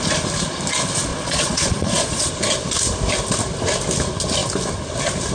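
Footsteps on a brick-paved path: a run of short, irregular taps.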